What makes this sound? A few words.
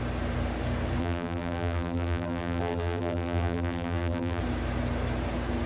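electrical hum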